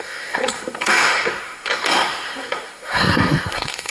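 Wooden door with an iron ring handle being worked: two sharp clacks about a second apart, each echoing, then a low bump near the end.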